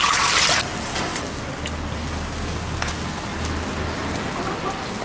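Water poured from a stainless steel bowl splashes over blocks of tofu in a steel bowl, loud for under a second at the start. Then faint sloshing as hands move the tofu in the water, with a small knock about three seconds in.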